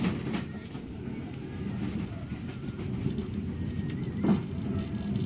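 A passenger train running along, a steady low rumble of wheels and running gear, with a single sharp knock about four and a half seconds in.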